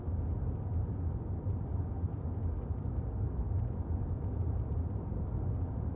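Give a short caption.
Steady low rumble of a car's engine and tyres heard from inside the cabin while the car drives along.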